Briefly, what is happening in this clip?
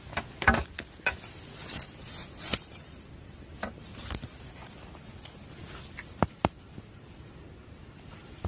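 Rustling through grass and dry leaves, with irregular clicks and scrapes as a gloved hand pokes among stones and litter on the ground.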